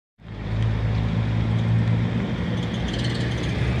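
A vehicle engine running steadily nearby, a low hum over street noise, starting a moment in.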